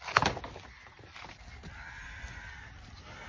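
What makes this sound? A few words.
banana leaf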